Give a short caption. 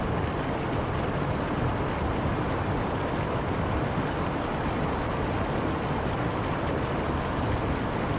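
Fast mountain stream rushing over rocks in white water, a steady, unbroken wash of noise.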